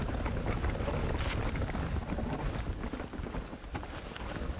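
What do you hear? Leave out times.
Mountain bike being ridden downhill on a trail: steady wind buffeting the microphone over tyre noise, with constant small clicks and knocks as the bike rattles over bumps.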